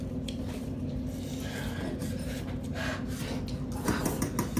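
Eating sounds at a table: forks clicking and scraping against noodle bowls while spicy noodles are eaten, with a cluster of sharp clicks about four seconds in.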